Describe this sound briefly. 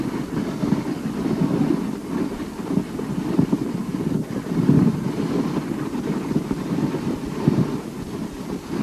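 Dog sled gliding over packed snow behind a running team: a steady rumbling hiss of the runners on the snow.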